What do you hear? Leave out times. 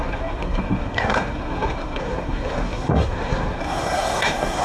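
Rain and distant thunder rumbling.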